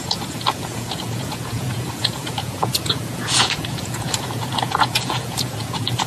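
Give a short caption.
Close-up eating sounds: chewing with many small, irregular clicks and taps, over a steady low hum.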